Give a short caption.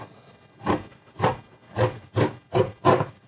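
Stanley knife blade scoring a melamine tabletop.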